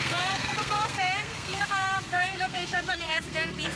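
A woman talking over street traffic, with a jeepney's engine running close by as a steady low hum.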